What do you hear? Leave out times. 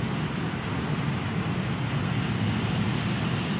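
7¼ inch gauge Rio Grande 2-6-0 steam locomotive and its train approaching along the track, a rumble growing steadily louder. Small birds chirp in short clusters over it.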